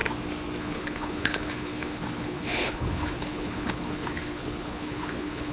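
A cat chewing on a treat stick held in the hand, heard as faint, irregular crunching clicks. A brief rustle comes about two seconds in, over a steady low hum.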